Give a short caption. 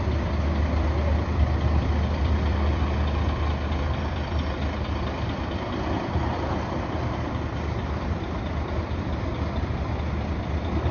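Intercity coach's diesel engine running with a steady low drone as the bus drives slowly past close by.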